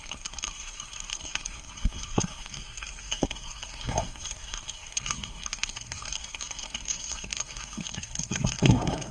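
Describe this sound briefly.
Water heard through an underwater action camera's housing.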